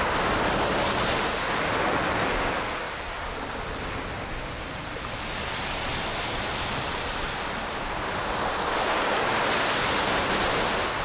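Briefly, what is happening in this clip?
Sea surf breaking on a sandy beach.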